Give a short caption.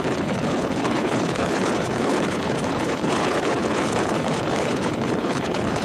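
Steam locomotive whistle.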